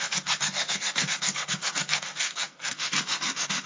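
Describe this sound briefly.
Hand sanding on the sheet-steel insert of an old tin tool box: quick back-and-forth scrubbing strokes of abrasive on metal, removing old paint and rust, with a few brief pauses.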